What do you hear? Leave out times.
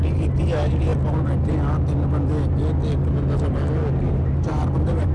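Steady low drone of a moving car heard from inside its cabin: engine and road noise.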